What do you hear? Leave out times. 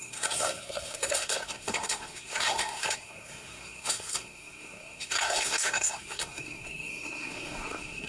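A stainless steel camp pot and lid clink and rattle as the nesting cookset is taken apart.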